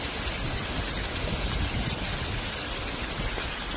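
Steady, dense rush of muddy floodwater cascading down a rock face after heavy rain. It cuts off abruptly near the end.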